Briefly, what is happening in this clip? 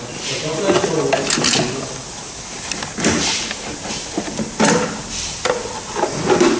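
Short, irregular scraping and clattering noises of hand work in a car's engine bay, about half a dozen of them, as parts and tools are handled and moved.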